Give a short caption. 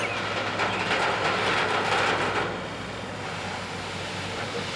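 Side dump ballast gondola's air-operated body tilting back upright: hissing air and rattling ballast, loudest in two stretches through the first two-thirds. A diesel engine runs steadily underneath.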